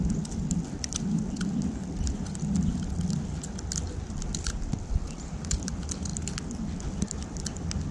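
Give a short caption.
Icy snow pattering: many light, irregular ticks.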